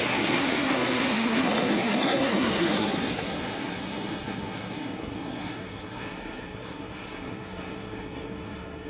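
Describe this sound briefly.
Jet airliner passing overhead: a high engine whine over a rushing roar builds up to a peak.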